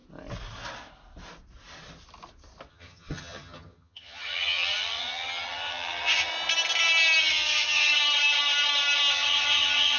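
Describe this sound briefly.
Oregon electric chainsaw chain sharpener.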